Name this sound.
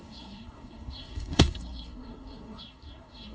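birds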